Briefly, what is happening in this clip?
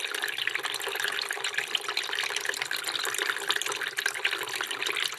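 Water pouring steadily into a small glass-lined pool.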